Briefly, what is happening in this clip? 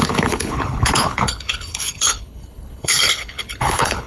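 Plastic parts bags crinkling and small metal engine-kit parts clinking against each other and a plastic compartment box as they are handled and lifted out, in irregular bursts with a few brief silent gaps.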